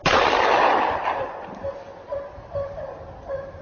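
A single gunshot about a quarter second in, echoing away over about a second. Behind it a hunting hound bays steadily on the hare's trail, short yelps about twice a second.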